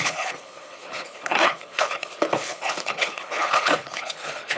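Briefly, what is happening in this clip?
Scissors snipping the seal of a cardboard box, with irregular clicks, scraping and rustling of cardboard as the box is handled and its lid opened.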